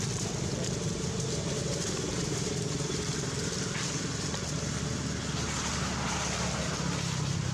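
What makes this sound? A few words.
background rumble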